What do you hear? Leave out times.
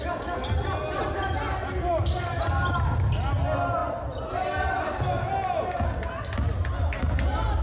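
Basketball game sounds in a large gym: a basketball bouncing on the hardwood court among indistinct voices of players and spectators.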